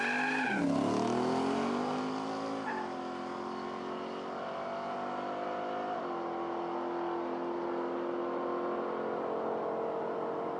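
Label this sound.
car engine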